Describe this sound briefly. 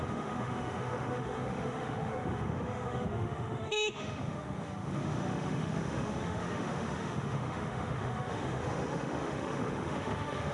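Motorcycle engine running under way with wind and road noise, its pitch slowly rising and falling with speed.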